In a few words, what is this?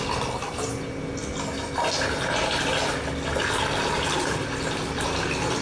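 pouring liquid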